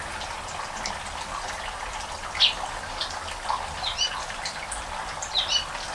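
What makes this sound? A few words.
hummingbird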